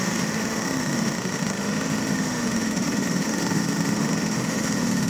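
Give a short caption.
Small two-stroke moped engines idling while standing still, the idle speed rising and falling unevenly.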